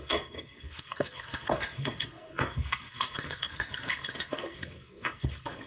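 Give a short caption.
Metal spatula and spoon scraping and clinking against a flat iron tawa as a naan is pressed and turned: irregular scrapes and knocks.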